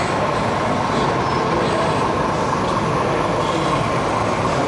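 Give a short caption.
Steady background noise of a busy exhibition hall, with a model train running on a layout.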